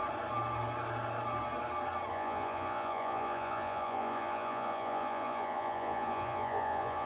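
Electric stand mixer's motor running steadily, its beater turning through pastel dough in a steel bowl, with a steady whine and a low hum.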